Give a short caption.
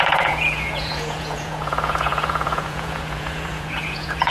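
Woodpecker drumming on wood.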